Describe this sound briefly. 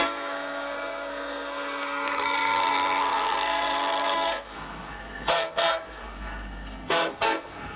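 The lead BNSF diesel locomotive's air horn.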